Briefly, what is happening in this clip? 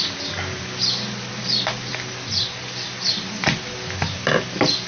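Hands handling a Yuxin Little Magic speed cube and its clear plastic packaging: scattered faint clicks and crinkles.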